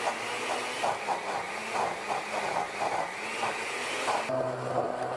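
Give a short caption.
Countertop blender running, pureeing cooked white beans into a dense paste. The motor's pitch rises and falls as it works through the thick mass.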